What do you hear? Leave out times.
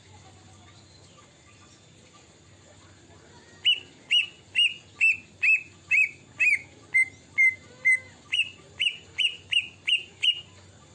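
Caged green leafbird (cucak ijo) singing its mimicked kedasih (plaintive cuckoo) call: runs of clear whistled notes stepping down in pitch, alternating with quick runs of higher notes.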